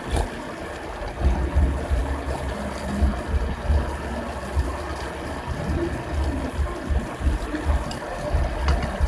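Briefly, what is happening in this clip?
Eating sounds: ramen noodles slurped and chewed, with a few light clicks of spoon and fork against the bowl, over a low rumble that comes and goes.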